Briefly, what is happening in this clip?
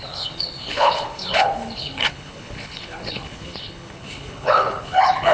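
Dogs barking now and then from a dog shelter's kennels, mixed with distant, indistinct conversation.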